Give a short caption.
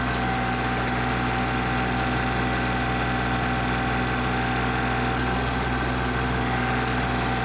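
Kubota L3901 compact tractor's diesel engine running steadily as its BH77 backhoe digs a trench, a constant drone with a steady tone through it.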